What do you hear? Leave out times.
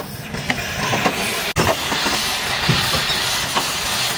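Scattered light clicks and knocks over a low hum.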